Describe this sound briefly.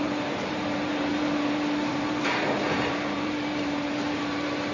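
PR BG 35-45 circular-saw canter running, its saws cutting a log lengthwise into beams and side boards on the track-chain feed: a steady hum with machine noise. A few sharp knocks and clatters come through along the way.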